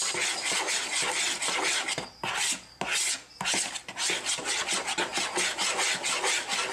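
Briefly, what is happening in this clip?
A spoon stirring and scraping a thick, smoothie-like mix of fruit, yogurt and supplement powders in a plastic mixing bowl, in rapid strokes.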